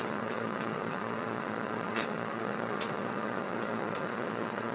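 Steady background hum and hiss with a few soft clicks, the plainest about two and three seconds in.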